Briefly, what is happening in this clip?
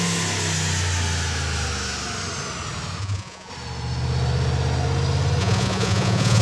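Mercedes C63 AMG (W204) 6.2-litre V8 running hard on a chassis dyno through a Capristo stainless sport exhaust, its revs held high and steady.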